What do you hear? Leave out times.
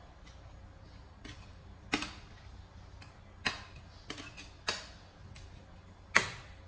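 Metal ladle knocking against the side of a stainless steel cooking pot while stirring, about eight sharp clinks at uneven intervals.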